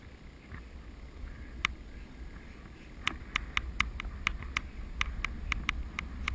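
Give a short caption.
Road bike free-wheeling on a tarmac lane.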